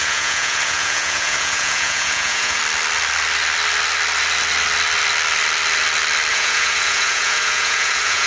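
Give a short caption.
Corded electric drill with a long masonry bit running steadily as it bores right through a tiled wall.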